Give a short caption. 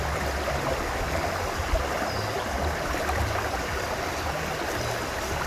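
Shallow rocky river running steadily over stones, an even rushing and trickling of water.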